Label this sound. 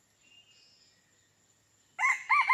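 rooster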